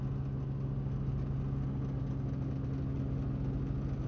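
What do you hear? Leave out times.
Cabin noise of a Robinson R44 helicopter in flight: its six-cylinder Lycoming piston engine and rotors make a steady, loud drone with a held hum.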